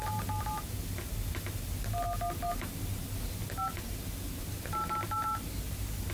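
Phone keypad tones as a number is dialed: short two-tone beeps in quick runs of three or four, with pauses between the runs and a single beep a little before 4 seconds in. A low steady hum lies underneath.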